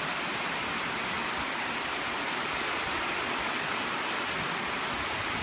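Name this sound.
rain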